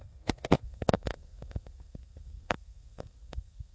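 About a dozen irregular sharp thumps and knocks, the loudest within the first second and a half. They come from the recording phone being jostled and carried while its holder moves about.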